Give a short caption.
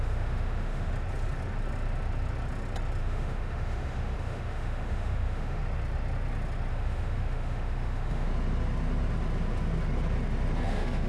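Truck engine idling, heard from inside the cab as a steady low rumble.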